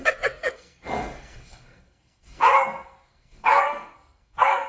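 Beagle barking in play: a quick run of short yips in the first second, then three loud barks about a second apart.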